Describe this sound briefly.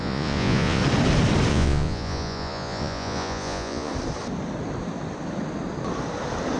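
Whitewater rapids rushing around a kayak as it runs a rapid.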